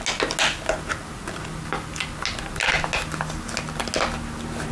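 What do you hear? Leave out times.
Small plastic bag crinkling as it is unwrapped by hand.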